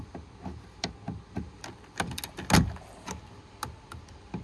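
Screwdriver turning a Phillips screw out of the plastic pocket behind a truck's interior door handle: a string of irregular clicks and knocks, the loudest a little under three seconds in.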